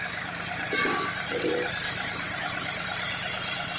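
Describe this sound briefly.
Mini excavator's diesel engine idling steadily with its engine cover open.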